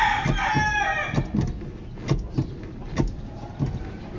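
A rooster finishes a crow in the first second. After it come a series of light knocks, spaced unevenly, as the truck's brake pedal is pressed and worked by foot to test a pedal that sinks under steady pressure.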